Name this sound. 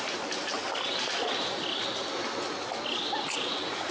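chirping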